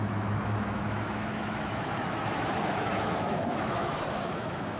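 A vehicle passing: a steady rushing noise over a low hum that swells to its loudest about three seconds in and then eases off a little.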